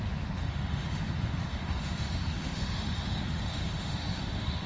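Freight train rolling past on the rails, a steady low rumble from its cars.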